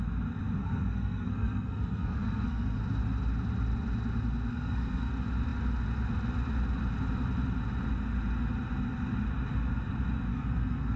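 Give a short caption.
A car driving steadily at road speed: a continuous engine drone mixed with tyre and wind noise, recorded by a camera mounted low near the road surface.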